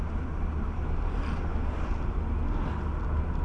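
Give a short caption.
Steady low rumble of engine and tyre noise inside a moving car's cabin, picked up by a dashcam, with a few faint hissing swells.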